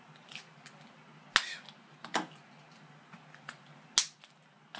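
Small plastic wax melt cups and lids clicking and tapping as they are handled. A few sharp clicks, the loudest about one and a half seconds in and again near four seconds, with lighter ticks between.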